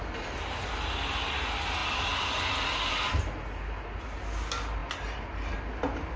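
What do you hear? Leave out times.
Kitchen preparation sounds over a low steady hum.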